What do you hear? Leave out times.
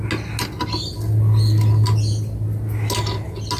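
Size 14 steel spanner and nuts on a pump's bolted top plate clinking as the nuts are undone: irregular light metallic clicks and ticks, some ringing briefly, over a steady low hum.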